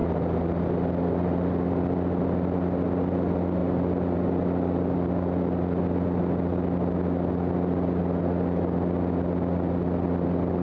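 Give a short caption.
Twin-engine seaplane in flight: the steady drone of its engines and propellers over an even rush of air.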